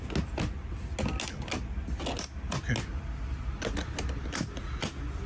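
A run of irregular sharp clicks and light knocks, about a dozen spaced unevenly, as small hard parts are handled and fiddled with.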